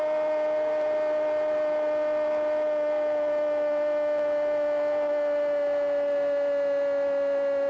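A football commentator's long held "goool" shout for a goal: one loud, unbroken note held for nearly ten seconds, its pitch sagging slightly toward the end.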